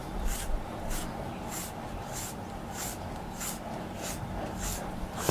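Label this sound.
pet brush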